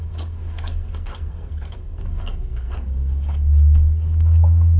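A person chewing food with the mouth closed: soft, irregular wet mouth clicks. A low rumble swells in the second half.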